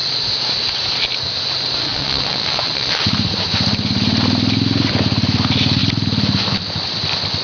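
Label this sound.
engine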